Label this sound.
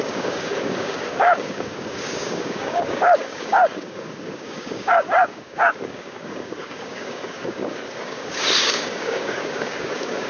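dog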